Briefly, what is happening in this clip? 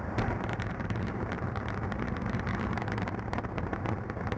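Bridge demolition charges going off in rapid succession: a dense run of sharp cracks over a steady rumble.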